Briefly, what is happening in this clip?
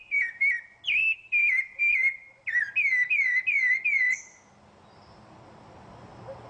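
Rufous-bellied thrush singing.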